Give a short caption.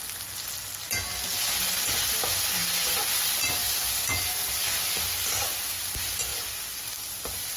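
Beans frying in hot oil in a pan, sizzling steadily while being stirred, with scattered sharp clicks of the spatula against the pan.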